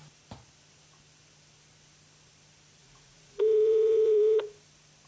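German telephone ringback tone heard in a phone handset: one steady beep about a second long, starting about three and a half seconds in. It is the ring signal on the line, meaning the called phone is ringing and nobody has answered yet. A short click comes about half a second in.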